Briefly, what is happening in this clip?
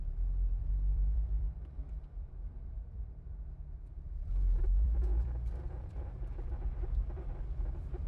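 Car travelling along a motorway: a steady low road and engine rumble, with engine pitch slowly rising and falling and several louder swells.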